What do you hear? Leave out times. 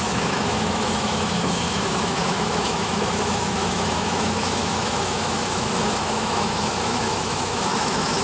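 New Holland tractor's diesel engine running steadily while driving its side-mounted hydraulic sugarcane harvester through standing cane, with occasional sharp clicks.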